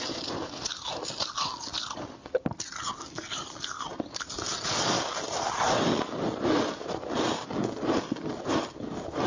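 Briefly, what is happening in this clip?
Soft freezer frost being chewed close to a clip-on microphone: continuous crisp crunching and squeaky scraping of the packed ice crystals.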